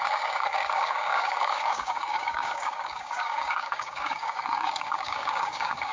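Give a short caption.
Small green plastic toy tractor being pushed by hand along a rough stone wall, its plastic wheels and works giving a fast, continuous clicking rattle.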